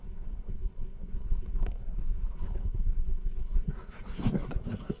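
Wind rumbling and buffeting on the microphone, with a brief muffled voice near the end.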